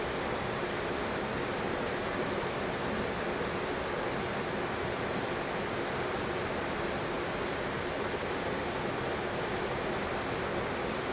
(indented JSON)
{
  "title": "Mt Tamalpais drainpipe, Marin CA",
  "description": "white noise of creek sounds recorded in a large drain pipe",
  "latitude": "37.91",
  "longitude": "-122.58",
  "altitude": "210",
  "timezone": "Europe/Tallinn"
}